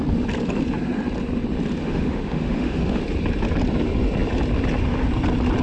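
Mountain bike riding down a dirt trail: steady wind rumble on the camera microphone, the rolling noise of the tyres on dirt, and short clicks and rattles from the bike over bumps.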